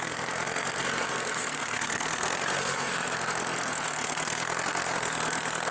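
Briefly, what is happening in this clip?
1953 Ford Jubilee tractor's four-cylinder gasoline engine running under load as it pulls a two-bottom plow through unplowed sod.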